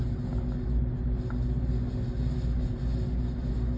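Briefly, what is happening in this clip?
A motor running steadily nearby: a constant low rumble with a steady hum.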